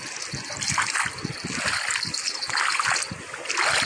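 Irregular splashing in shallow water and wet mud: a freshly landed pejerrey flapping in the shallows and the angler's rubber boots stepping through the water as he reaches for it.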